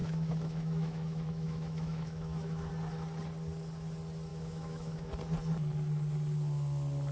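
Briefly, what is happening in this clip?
Outboard motor driving a wooden fishing canoe at speed, with wind and water rushing past.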